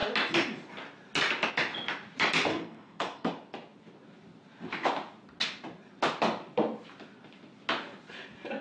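Floor hockey sticks clacking against a tile floor and the ball in a knee-hockey scramble: irregular clusters of sharp knocks with short quiet gaps between them.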